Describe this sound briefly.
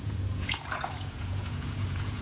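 Water sloshing, splashing and dripping as a green plastic gold pan is shaken and swirled under water in a plastic-lined tub, washing the light sand out of gold concentrates. A steady low hum runs underneath.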